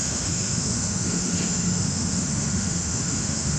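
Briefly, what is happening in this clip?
A steady, high-pitched insect drone that does not let up, with a low, even rumble underneath.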